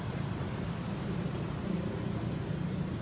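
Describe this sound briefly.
Box truck engine running steadily as the truck edges forward a short distance, with a low hum.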